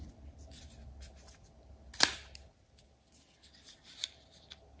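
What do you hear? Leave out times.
Handling of a plastic and metal bit-and-socket set.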